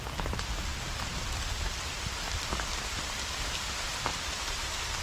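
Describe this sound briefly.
Steady rain falling in a hazel wood, with many separate drops ticking close by.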